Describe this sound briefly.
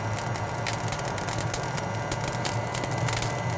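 Lump charcoal crackling and popping with scattered sharp snaps as it catches, over the steady blowing hum and whine of a Looft Lighter X Gen 2 hot-air lighter held against it.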